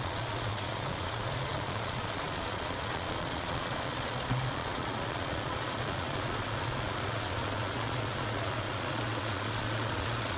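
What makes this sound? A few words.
harvester engine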